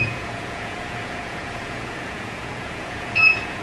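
A battery spot welder's buzzer beeping as the welder is powered on with a long press: a high beep ends just after the start, and one short beep comes about three and a half seconds in.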